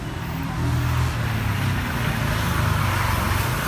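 A motor vehicle going by: a steady low engine hum with a rushing noise that swells over the first three seconds and eases near the end.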